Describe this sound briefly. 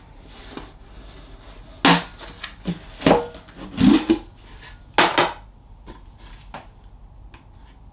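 Snap-on lid of a tightly sealing plastic tub being prised off its rim.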